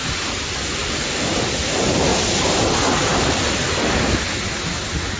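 Surf breaking on the beach: a wave surges up louder about one and a half seconds in and washes away, over a steady low rumble of wind buffeting the microphone.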